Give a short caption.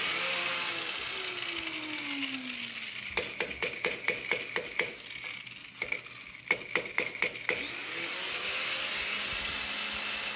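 Angle grinder with a cutoff wheel cutting through a steel truck frame, in two long runs with a short stop between them.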